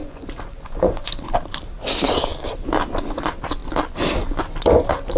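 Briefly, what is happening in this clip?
Close-up mukbang chewing, lip-smacking and crunching of rice and buff sikuti (buffalo meat) eaten by hand, with many scattered sharp clicks.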